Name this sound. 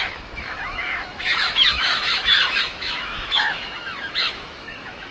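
bird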